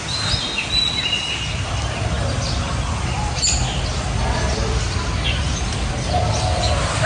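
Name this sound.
rooster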